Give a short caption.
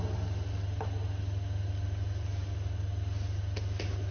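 A steady low hum runs throughout.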